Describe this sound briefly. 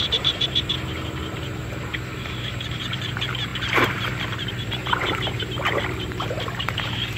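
Shallow muddy water splashing and sloshing in bursts as a person wades and gropes with the hands for fish. Behind it runs a rapid pulsing trill that comes and goes, over a steady low hum.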